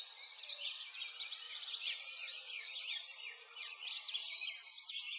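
Many small birds chirping at once, a dense, unbroken run of quick high chirps overlapping one another, slightly louder near the end.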